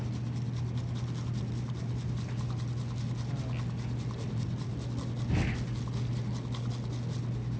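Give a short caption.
Bamboo matcha whisk (chasen) scraping and swishing through matcha in a ceramic bowl, whisked steadily into a froth. A constant low hum runs underneath, and a few short clicks sound during the whisking.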